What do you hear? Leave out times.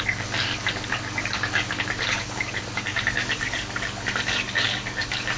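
Garden pond fountain pump circulating CNC coolant, running with a steady low hum. Over it, the coolant stream trickles and splashes onto the machine table in an irregular crackle.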